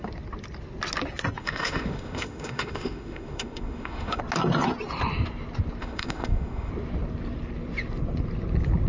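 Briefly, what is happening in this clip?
Scattered clicks and knocks as a redfish held in a plastic fish gripper is handled over a cooler-lid measuring board on a boat deck.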